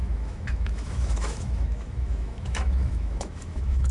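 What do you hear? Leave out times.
Wood fire in a clay mud stove crackling as sticks of firewood are pushed in, with a few sharp clicks over a steady low rumble.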